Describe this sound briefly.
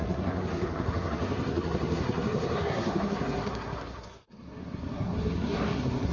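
Engine of a portable drum concrete mixer running steadily with a fast, even chug, under the voices of workers.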